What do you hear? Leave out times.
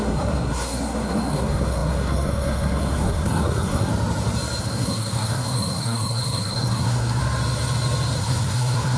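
Amtrak Piedmont passenger train departing: the diesel locomotive's engine rumbles under load as the cars roll past, with a thin high whine that slowly rises in pitch.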